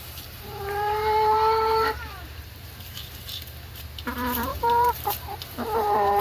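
Brown hen calling: one long drawn-out call about half a second in, then a few short clucks near the end.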